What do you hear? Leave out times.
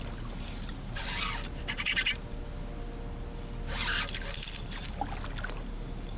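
A hooked fish splashing at the surface beside a kayak during the fight, heard as a string of separate short splashes and scrapes.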